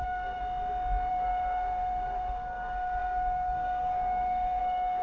Koscielisko, Chotaz Bor, firefighter siren at night
8 September 2011